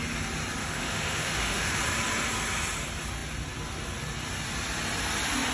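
Avidbots Neo autonomous floor-scrubbing robot running its scrub and vacuum motors, a steady rushing whir.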